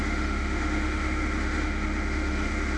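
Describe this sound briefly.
Single-engine Cessna's piston engine and two-bladed propeller running steadily in flight: a constant drone that does not change pitch or loudness.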